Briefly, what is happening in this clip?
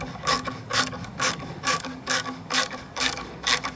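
Ratcheting hand screwdriver clicking as screws are driven into a wooden crate: short runs of clicks.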